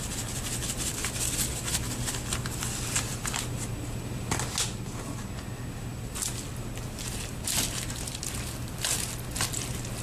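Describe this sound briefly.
Thin plastic crinkling.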